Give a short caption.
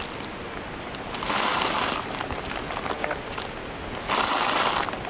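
Plastic bag of shredded cheese crinkling in irregular bursts as it is shaken over the pan.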